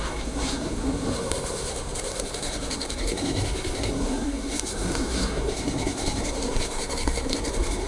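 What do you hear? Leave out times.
Caran d'Ache Luminance coloured pencil in moss green shading on paper: steady scratchy strokes in short runs.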